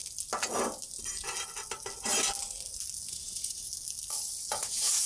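Fried rice sizzling on a hot Blackstone flat-top griddle as a metal spatula scrapes it up off the steel surface a few times, over a steady hiss of sizzling.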